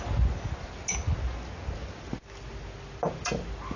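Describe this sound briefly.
A stirring rod clinking against the inside of a glass laboratory beaker as a heated acid solution is stirred: about a dozen light, sharp clinks at uneven intervals.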